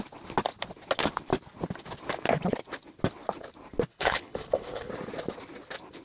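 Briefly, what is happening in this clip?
Hands kneading sticky shortcrust dough in a stainless steel bowl: irregular soft rustling and squishing, with scattered sharp knocks as the bowl is bumped now and then.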